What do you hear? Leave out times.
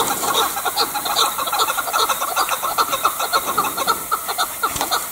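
Chukar partridges calling: a faint, unbroken run of short, rapidly repeated chuck notes.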